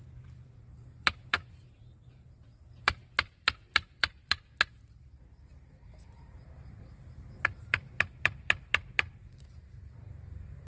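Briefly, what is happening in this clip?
Mallet tapping a wood-handled chisel to cut back the roots at the base of a Wrightia religiosa bonsai trunk. There are two single strikes.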